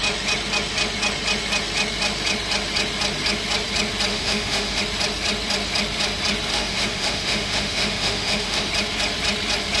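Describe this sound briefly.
CO2 laser engraving machine running, its laser head driven back and forth over the work.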